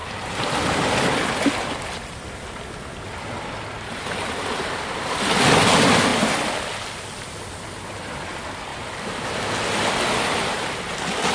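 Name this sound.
ocean waves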